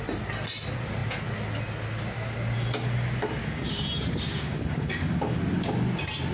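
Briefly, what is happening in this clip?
Butcher's cleaver chopping mutton, heard as scattered sharp knocks over steady street traffic noise with a low hum.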